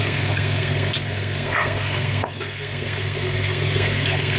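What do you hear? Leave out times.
Diced pumpkin sizzling in hot mustard oil in a metal kadai, a steady frying hiss. A metal spatula knocks and scrapes against the pan now and then while stirring.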